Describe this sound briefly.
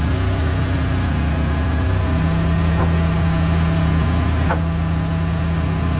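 The gasoline engine of a Wood-Mizer LX150 portable bandsaw sawmill running.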